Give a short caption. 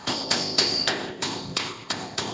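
Hand hammer striking a 5/8-inch square steel bar against a cold-bending scroll jig, driving the bar into the jig for the next turn of the scroll.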